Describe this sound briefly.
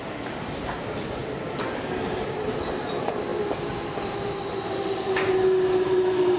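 Seibu 30000 series electric train pulling out of the station: electric motor tones gliding in pitch.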